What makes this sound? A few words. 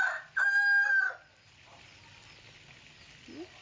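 rooster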